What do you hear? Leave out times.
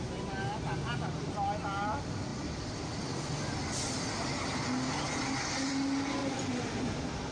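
Busy street ambience.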